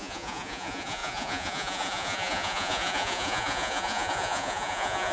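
Belarus MTZ-50 tractor's four-cylinder diesel engine running steadily under load while its front-mounted reaper cuts standing wheat, getting louder as the tractor comes closer.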